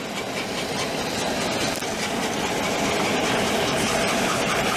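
CN freight train passing, with its EMD GP9 diesel locomotive running and the wheels of covered hopper cars clacking over the rails. The sound grows steadily louder as the train comes closer.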